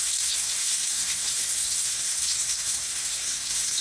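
Breadfruit wedges shallow-frying in hot oil in a pan, sizzling steadily with a dense patter of small crackles and pops.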